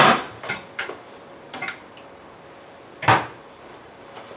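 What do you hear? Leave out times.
Wooden kitchen cupboard doors being opened and shut one after another, a string of sharp knocks and bangs at irregular intervals.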